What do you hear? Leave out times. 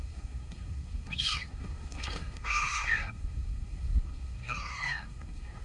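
A bird calling repeatedly.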